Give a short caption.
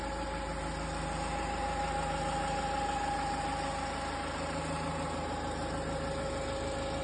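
Kubota L1-452 compact tractor's three-cylinder diesel engine idling steadily.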